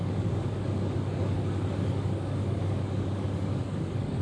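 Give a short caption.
Cabin drone of an ATR 42-500's Pratt & Whitney PW127 turboprops and six-blade propellers during the descent: a steady, deep propeller hum over a constant rush of air.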